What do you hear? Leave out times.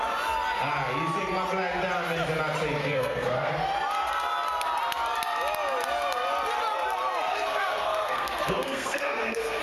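A loud crowd cheering and shouting, many voices calling out over one another.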